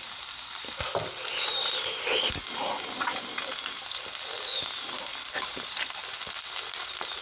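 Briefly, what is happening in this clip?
Chicken skewers (yakitori) sizzling as they cook, a dense, even crackle of tiny pops.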